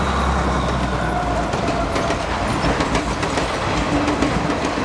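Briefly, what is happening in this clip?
Surf washing on the shore under a low, steady engine drone from a train on the seaside line.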